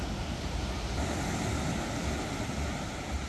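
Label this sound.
ocean waves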